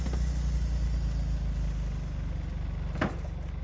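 Volkswagen Golf hatchback's engine idling steadily, with a single short knock about three seconds in.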